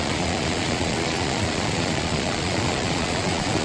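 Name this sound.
stream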